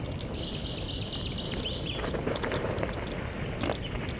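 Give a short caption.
Mountain bike rolling over a rough dirt and gravel track, tyres crunching with scattered knocks and rattles.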